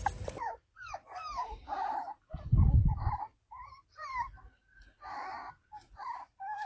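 A litter of young dachshund puppies whimpering and squeaking: many short, high yelps that rise and fall and overlap. A low thump sounds about two and a half seconds in.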